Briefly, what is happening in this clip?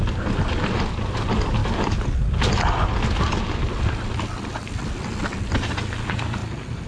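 Wind buffeting the microphone over the tyres of a mountain bike rolling fast down a rocky dirt trail, with frequent clunks and rattles from the bike over bumps and rocks.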